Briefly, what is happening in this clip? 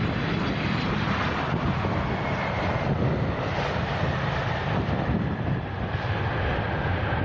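ANA Boeing 767-300 touching down and rolling out, with the steady rumble of its GE turbofan engines.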